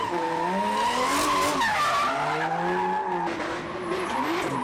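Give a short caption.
Drift cars' engines revving hard up and down while their tyres squeal and skid through slides. The sound comes in three loud runs with quieter gaps between.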